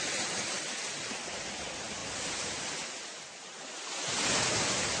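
Small lake waves washing onto a stony beach: a steady wash that swells twice, loudest about four and a half seconds in.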